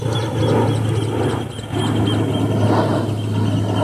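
Aircraft flying overhead on approach to a nearby airport, a steady distant drone.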